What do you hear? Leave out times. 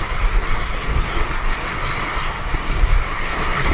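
Ford pickup truck engine running under load as it tugs an old Rumely tractor out of the mud on a tow strap, with a few sharp knocks along the way.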